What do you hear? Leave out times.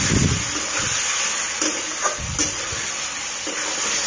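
Slices of pointed gourd and potato sizzling steadily in hot oil in a steel kadhai, with a metal spatula stirring and scraping against the pan, giving occasional clicks and knocks.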